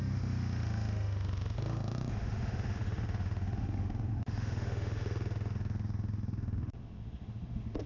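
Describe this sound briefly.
AJP PR7 adventure motorcycles' single-cylinder engines running and revving, the pitch rising and falling as the bikes pull away.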